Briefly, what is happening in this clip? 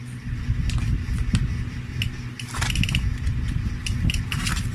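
A person chewing French fries.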